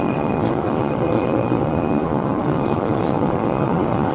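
Boeing 787-8 airliner's jet engines heard from a distance as a steady rumble with a faint high whine, as the plane rolls along the runway.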